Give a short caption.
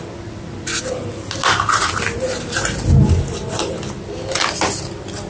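Folded paper card being handled, flipped over and unfolded on a sketchbook: faint paper rustles and crinkles with a few sharp taps.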